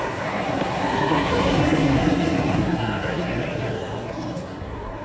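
Large tanker semi-truck driving past: a steady engine drone that swells to its loudest about two seconds in and then fades as it moves away.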